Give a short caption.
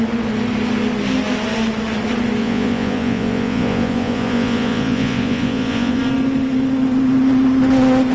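Multirotor drone's propellers buzzing with a steady hum, with wind noise over the microphone swelling now and then.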